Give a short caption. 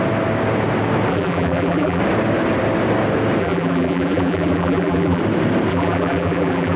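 Many hot-air balloon inflator fans running together: a steady, unbroken rush of air with a low engine hum under it.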